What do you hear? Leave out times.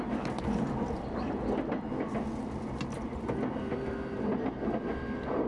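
Motor car of a JR East E233-series electric train pulling away.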